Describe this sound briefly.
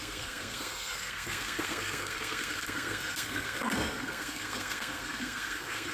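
Steady running and splashing water as cooked mud crabs are washed and cleaned. A few sharp clacks of crab shell being handled and broken come through it.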